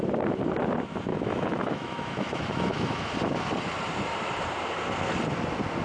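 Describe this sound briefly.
A line of cars and SUVs driving past one after another on a highway, with tyre and engine noise.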